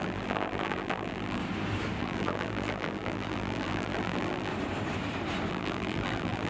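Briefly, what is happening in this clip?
Freight wagons loaded with steel coils rolling steadily past at close range, their wheels clacking over the rail joints in repeated runs.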